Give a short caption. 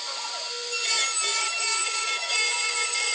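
Dremel rotary tool on a homemade CNC machine.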